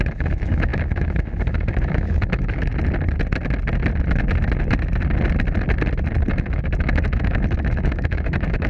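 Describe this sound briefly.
Power Wheels ride-on toy car driving over pavement, heard from a camera mounted on it: a loud, steady rumble of the plastic wheels and drivetrain.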